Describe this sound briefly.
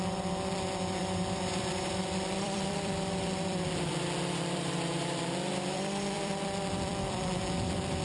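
Blade 350 QX quadcopter's brushless motors and propellers humming steadily, heard from its onboard camera.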